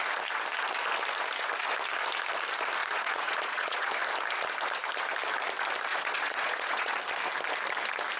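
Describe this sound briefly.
Audience applauding, a steady crowd of many hands clapping without pause, with some voices mixed in.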